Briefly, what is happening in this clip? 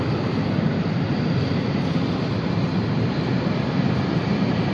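Freight train of container wagons passing through the station.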